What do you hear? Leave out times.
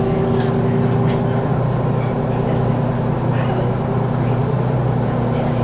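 Detroit Diesel 6V92 two-stroke V6 diesel of a 1991 Orion I transit bus running steadily at an even engine speed, heard from inside the passenger cabin.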